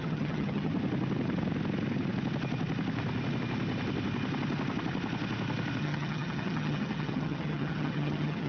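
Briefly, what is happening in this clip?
Boeing CH-47 Chinook tandem-rotor helicopter flying low, its twin rotors making a steady, rapid chop over a steady turbine whine.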